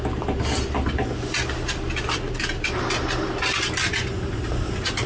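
Dachshund eating raw chicken: quiet, irregular crunches and clicks of teeth on meat and bone, thickest in a cluster a little past the middle.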